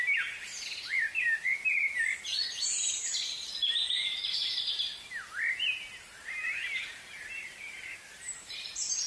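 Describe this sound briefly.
Many birds chirping and singing at once, short overlapping calls and whistles coming thick and fast, over a steady high hiss.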